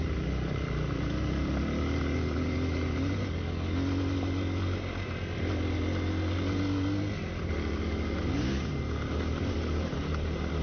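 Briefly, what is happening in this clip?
Dirt bike engine running hard under throttle, its pitch rising and falling as it revs up and eases off through the ride.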